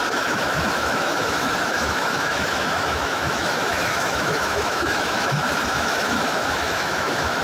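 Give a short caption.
Fast-flowing river water rushing steadily over rocks.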